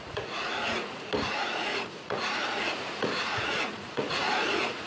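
Steel card scraper worked in repeated strokes along a strip of wood, lifting curled shavings: a rasping scrape about once a second, each stroke opening with a sharp tick.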